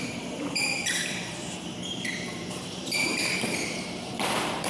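Rubber-soled court shoes squeaking on a badminton court floor in many short, high-pitched chirps as players move during a rally. Two sharp racket hits on the shuttlecock come close together near the end.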